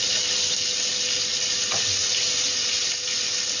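Chunks of raw beef frying in hot butter and oil in a pot, a steady sizzle, with a soft knock as another piece goes in about one and a half seconds in and again near the end.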